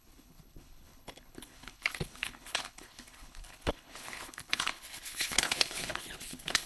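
A translucent sleeve crinkling and rustling as a thin paper module is handled and pulled out of it, in irregular bursts of crackle, busier in the second half.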